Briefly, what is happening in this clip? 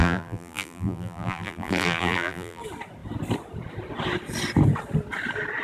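Two grapplers rolling on tatami mats: bodies thudding and sliding on the mats under heavy breathing and grunting.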